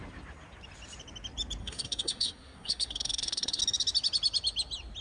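Alpine swifts calling: rapid high-pitched trills, a short run about one and a half seconds in, then a longer trill from about three seconds in that tails off near five seconds.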